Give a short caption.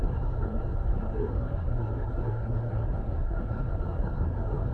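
Škoda 130 LR rally car's rear-mounted four-cylinder engine running at a steady, unchanging speed, heard from inside the cabin.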